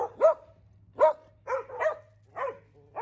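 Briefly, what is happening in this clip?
Dogs barking in repeated bursts of several quick barks with short pauses between them.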